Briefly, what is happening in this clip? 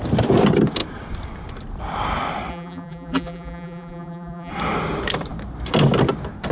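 Irregular knocks, rustles and rattles of a pickerel and fishing gear being handled in a plastic kayak.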